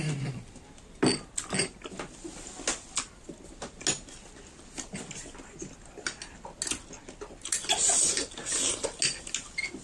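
A metal spoon clinking and scraping against a small glass bowl as mulberries are stirred and scooped, with a few sharp clinks and softer scraping between them, along with close-up eating and chewing sounds.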